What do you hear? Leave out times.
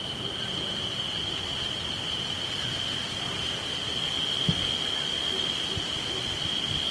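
Night insect chorus: a steady high-pitched ring.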